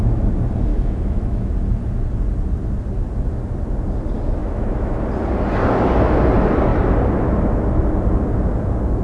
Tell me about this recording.
Inside the concrete viaduct overlooking the town of Hayange. The box-girder bridge looks like a large sloping tunnel, in which the noise of the truck is reflected.